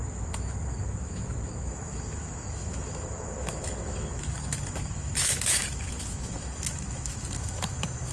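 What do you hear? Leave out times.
Insects trill steadily at a high pitch throughout.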